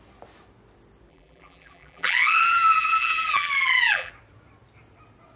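A woman's long, shrill scream of outrage. It rises sharply at the start, holds for about two seconds, then sags and breaks off.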